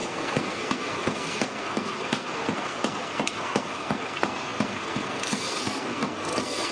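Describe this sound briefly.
Wood lathe running as a hand chisel cuts grooves into a spinning wooden umbrella part.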